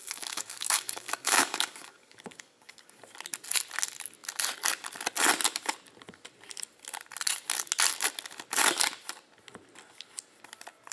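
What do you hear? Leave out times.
Foil wrappers of Panini Hoops basketball card packs being torn open and crinkled by hand.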